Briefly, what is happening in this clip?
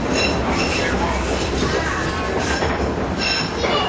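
Electric trolley car running along its track, heard from inside the car: a steady rolling rumble and low hum, with a few brief high-pitched wheel squeals.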